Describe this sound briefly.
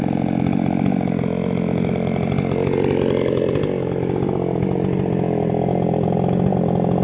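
Falcon petrol chainsaw at full throttle cutting into a tree trunk.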